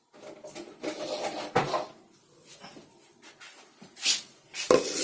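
Kitchen handling sounds as utensils are fetched and set down: a few knocks and bumps, the sharpest about one and a half seconds in and again near the end, with rustling and a short hiss a little before the end.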